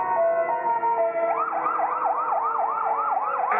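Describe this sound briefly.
Fire rescue truck's sirens on an emergency run: a two-tone hi-lo siren stepping back and forth between two pitches.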